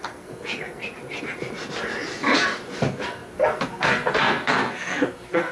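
Stifled laughter: breathy, panting bursts from a young man trying not to crack up, loudest about two and a half to four and a half seconds in.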